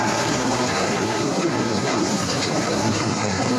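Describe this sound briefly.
Steady machine hum from a vibrating pan feeder.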